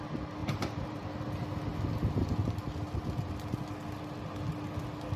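Convection oven fan running with a steady hum, heard through the open oven door. There are a couple of faint clicks about half a second in.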